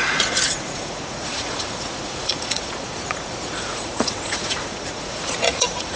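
Scattered light clicks and knocks of camp cooking gear being handled and set down, with a few sharper clicks near the end.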